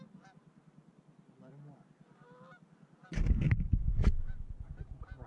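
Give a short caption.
A flock of Canada geese honking and clucking repeatedly as they fly in over decoys, with many overlapping short calls throughout.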